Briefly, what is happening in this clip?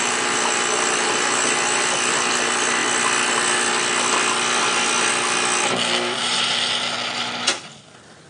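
Ascaso Dream Up espresso machine's vibratory pump buzzing steadily as it pushes water from the tank through the thermoblock and out the steam wand, flushing milk off the wand tip and cooling the machine back toward brewing temperature.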